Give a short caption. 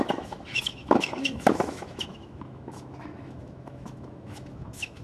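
Tennis balls struck by rackets and bouncing on a hard court during a baseline rally, with short high squeaks of shoes on the court surface.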